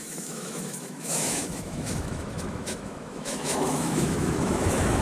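Rustling and knocking of fishing gear and a bag being handled close to the microphone, over a low rumble that grows louder about three and a half seconds in.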